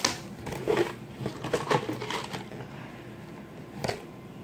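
Candy packaging being handled: a wrapper and a small cardboard candy box crinkling and crackling in a few short bursts, the last about four seconds in.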